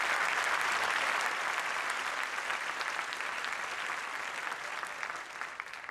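Audience applauding, loudest at first and slowly dying away near the end.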